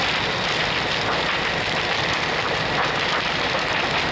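Metal building engulfed in an ammonium nitrate fire, the flames giving a loud, steady, dense crackling hiss.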